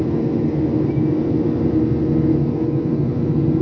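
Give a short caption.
Steady cabin drone of a Boeing 737 airliner in flight, heard inside the cabin by the wing: engine hum with a few held tones over a rush of airflow.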